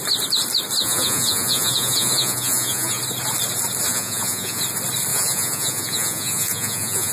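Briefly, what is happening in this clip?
Muscovy ducklings peeping faintly.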